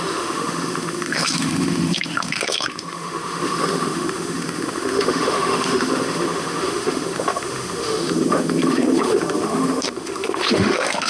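Underwater sound picked up by a submerged camera: a steady low hum carried through the water, with bubbly gurgling splashes about one and a half seconds in, again around two and a half seconds, and near the end as bubbles rush past the lens.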